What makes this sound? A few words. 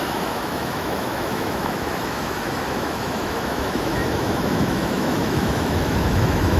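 ocean waves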